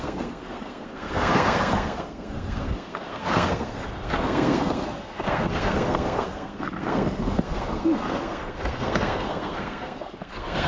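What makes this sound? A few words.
skis on snow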